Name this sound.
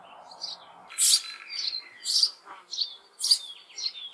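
sparrow chick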